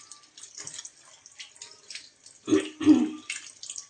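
Kitchen tap running and splashing as hands rub and rinse quinces under the stream in a sink. About three seconds in come two short, louder low sounds.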